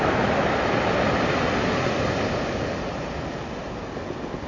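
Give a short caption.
Ocean waves breaking and washing in.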